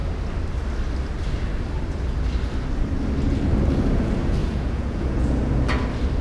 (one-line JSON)
{"title": "Muzej norosti, Museum des Wahnsinns, courtyard, Trate, Slovenia - light rain", "date": "2015-06-20 15:13:00", "latitude": "46.71", "longitude": "15.79", "altitude": "285", "timezone": "Europe/Ljubljana"}